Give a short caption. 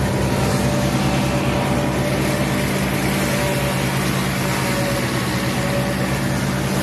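Massey Ferguson tractor engine running steadily, driving a JF C120 AT forage harvester through its power take-off while harvesting elephant grass. It is one continuous loud drone with a high whine that wavers slightly.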